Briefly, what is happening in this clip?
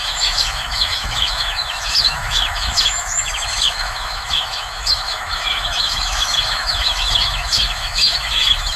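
Many small birds chirping, a dense continuous chatter of short chirps with a few higher whistled calls now and then.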